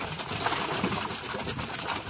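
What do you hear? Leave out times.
Many small live fish splashing and flapping as a crate of them is tipped into a tarpaulin-lined tank of water.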